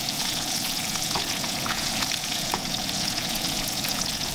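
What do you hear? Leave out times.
Shake 'n Bake–coated salmon chunks sizzling steadily in hot butter-flavored Crisco and bacon grease in a frying pan, with scattered small pops.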